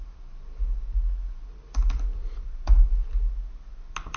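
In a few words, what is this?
computer keyboard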